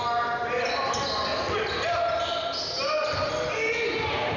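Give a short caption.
A basketball being dribbled and bouncing on a gym's wooden floor during live play, with players and spectators calling out, all echoing in the large hall.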